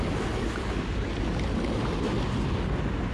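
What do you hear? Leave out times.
Sea waves washing and breaking against a rocky shore, a steady surf hiss with wind buffeting the microphone.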